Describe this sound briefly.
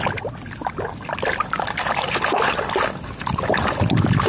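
A hand swishing and scrubbing a muddy plastic toy in a basin of soapy water.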